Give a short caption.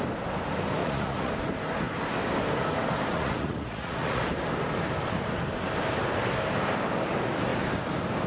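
Boeing 787-8 twin jet engines at takeoff power through the takeoff roll and rotation: a loud, steady rush of noise with faint high whining tones on top.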